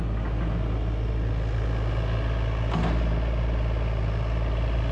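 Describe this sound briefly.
Takeuchi TB325R mini excavator's diesel engine running steadily while it digs, with the hydraulics working the arm and bucket.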